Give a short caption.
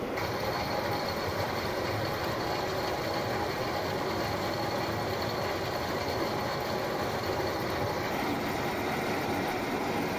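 Motor-driven rotary drum carrot washer running steadily as it tumbles carrots.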